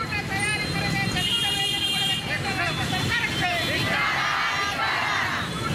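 A crowd of protesters shouting at once over a low rumble of street traffic, with a dense burst of raised voices near the end. A vehicle horn sounds briefly about one and a half seconds in.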